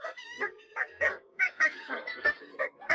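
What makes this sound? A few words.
big cat; pelicans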